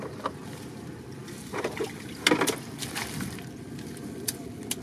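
Bamboo prawn trap knocking and clicking against a wooden boat as it is handled and emptied, in scattered irregular knocks with a cluster about halfway through, over light trickling of water in the boat's hold.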